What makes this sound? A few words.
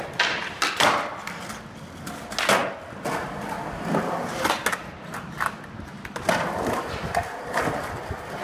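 skateboard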